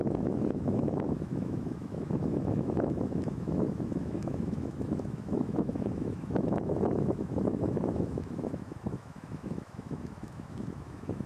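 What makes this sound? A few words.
wind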